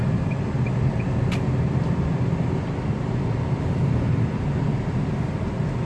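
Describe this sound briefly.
Steady engine and road rumble of a car driving in traffic, heard from inside the cabin.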